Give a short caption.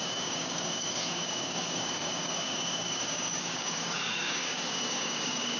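Air-conditioning outdoor condensing unit running in cooling mode: a steady rush of condenser-fan air with a steady high whine.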